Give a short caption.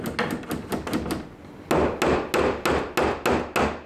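Claw hammer driving 1.5-inch finishing nails into cedar fence-picket boards.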